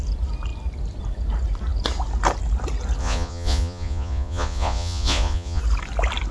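Hands squelching and splashing in wet mud and shallow muddy water, with irregular short wet splats, over a low steady rumble.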